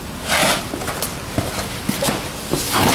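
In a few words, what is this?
hoof rasp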